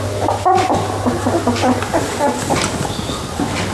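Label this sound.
puppy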